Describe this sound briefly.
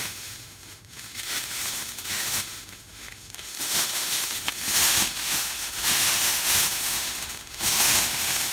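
Brown kraft packing paper and plastic zip-top bags crinkling and rustling as they are handled and crumpled, in irregular bursts with brief pauses.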